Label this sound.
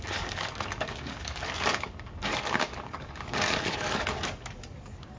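aluminium foil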